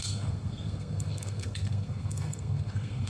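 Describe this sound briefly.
Small clicks and taps of a thin metal tool prying at the sub-board and plastic frame of an Oppo F5 smartphone, releasing its latch.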